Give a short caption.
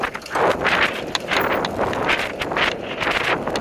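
Mountain bike riding fast down a dirt forest trail: tyres rumbling over dirt and roots, with frequent rattling clicks from the bike and wind buffeting the camera microphone.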